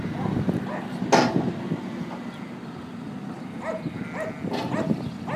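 JCB Loadall telehandler's diesel engine running while the fork and grapple is worked hydraulically, with a sharp clank about a second in. In the second half comes a run of short, pitched sounds about twice a second.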